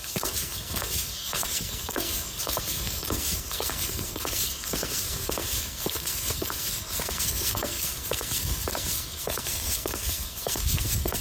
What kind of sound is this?
Sound effects > Human sounds and actions
Date and Time: 29th april, 2025 at 7:45 pm Venue: Moreira do Lima, Ponte do Lima Sound type: Sound signal – not characteristic of the venue but stood out from the rest Type of microphone used: Iphone 14 omnidirectional internal microphone (Dicafone was the application used) Distance from sound sources: I recorded with my phone in my hands while walking, so 1 meter approximately